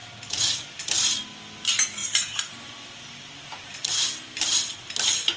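A metal utensil scraping in short strokes across a paratha on an iron tawa as oil is spread over it, about two strokes a second. The strokes pause for a moment midway.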